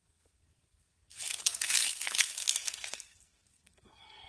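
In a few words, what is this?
rustling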